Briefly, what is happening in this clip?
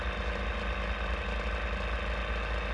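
URAL Classic sidecar motorcycle's air-cooled flat-twin engine running steadily while riding along a street, heard from the bike.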